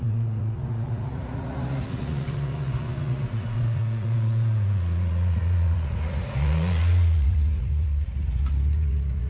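Mazdaspeed6's turbocharged 2.3-litre four-cylinder engine running steadily at low revs, then rising and falling in pitch about six and a half seconds in.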